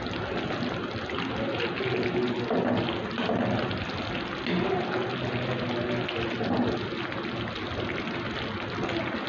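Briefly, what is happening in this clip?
Spatula stirring a thick chicken curry in a pan, with wet sloshing and sharp knocks of the spatula against the pan at irregular moments, over a faint steady simmer.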